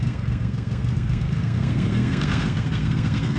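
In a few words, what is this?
aircraft engine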